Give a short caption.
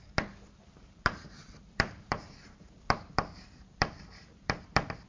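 Chalk writing on a blackboard.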